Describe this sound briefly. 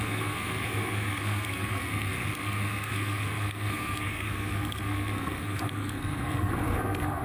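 Engine and propeller of a Zenair CH 701 light aircraft running steadily at low power through the landing roll and taxi on a grass strip, a constant low drone.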